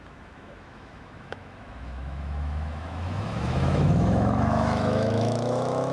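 Range Rover Sport SVR's supercharged 5.0-litre V8 accelerating hard past and away, loud from about two seconds in, its note climbing in pitch with a brief dip near three seconds before climbing again.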